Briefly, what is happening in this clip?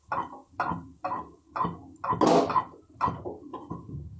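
A spatula scraping and tapping against a non-stick pan as cooked rice is stirred and tossed with vegetables.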